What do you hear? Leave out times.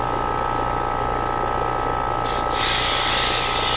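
Refrigerant hissing loudly out of an air-conditioner service-port fitting.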